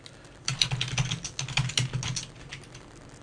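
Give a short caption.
Typing on a computer keyboard.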